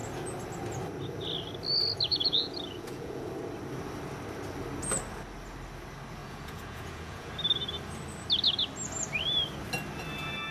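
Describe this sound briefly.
Small songbirds calling at a seed feeder: short high chirps in several brief clusters, with quick up-and-down pitch sweeps.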